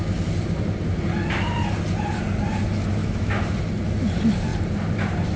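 Steady low hum of supermarket background noise, the kind given off by refrigerated produce cases and ventilation, with faint distant voices now and then.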